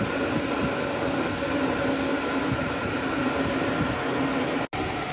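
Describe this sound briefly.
Steady mechanical hum with a few held tones.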